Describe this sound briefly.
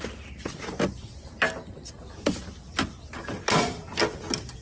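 Scattered knocks, bumps and clicks from handling a plastic jerrycan on a tractor: climbing up with it and working its screw cap.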